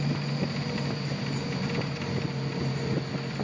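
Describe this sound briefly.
Running diesel bus heard from inside the passenger cabin: steady engine and road noise.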